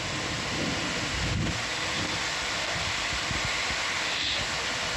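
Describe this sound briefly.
Steady low background hiss of an open microphone (room tone).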